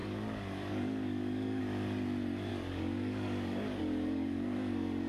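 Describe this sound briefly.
KTM 350 XCF-W single-cylinder four-stroke dirt bike engine with a full Akrapovic exhaust, ridden under load. Its note rises and falls with the throttle and gear changes.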